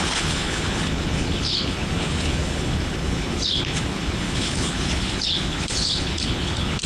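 A small bird calling outdoors: short, high chirps repeat about every two seconds over a steady low background noise. Two sharp clicks sound in the second half.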